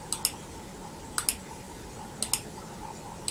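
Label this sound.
computer mouse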